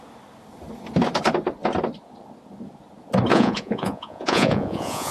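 Three bursts of clunks and rattles over a few seconds as a Land Rover Freelander 2 is unlocked and a door is opened and handled.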